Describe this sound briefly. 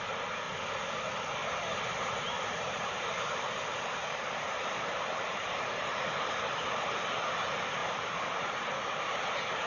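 Ocean surf breaking and washing up the shore: a steady rush of noise that does not let up.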